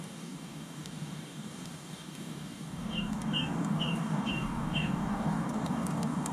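Wood campfire burning with faint crackles. About two and a half seconds in it grows louder and fuller, and five short high chirps follow, about two a second.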